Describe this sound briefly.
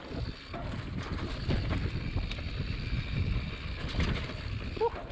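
Mountain bike riding fast down a dirt woodland trail: tyres rumbling over the ground and the bike rattling, with wind buffeting the microphone.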